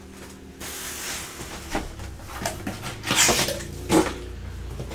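Cardboard shipping box being opened and handled: scattered rustles and scrapes of the flaps, a longer scrape a little past the middle, and a sharp knock about four seconds in.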